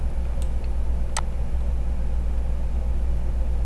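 A steady low hum with a single sharp computer-mouse click about one and a half seconds in, and a fainter click before it.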